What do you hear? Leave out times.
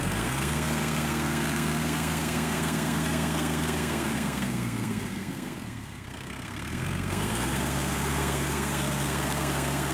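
Kubota L5018 tractor's diesel engine running under load as it drives a Maschio rotary tiller through wet paddy mud.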